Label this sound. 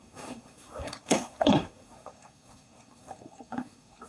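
clock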